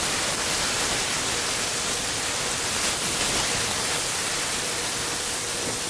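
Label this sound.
sizzling meat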